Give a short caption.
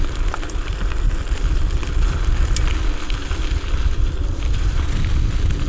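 Mountain bike running fast downhill: wind buffeting the microphone with a low rumble, and tyres crackling and rattling over gravel and broken pavement with scattered sharp clicks.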